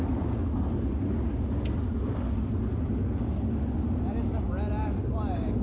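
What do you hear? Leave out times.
410 sprint car engines running, a dense steady rumble.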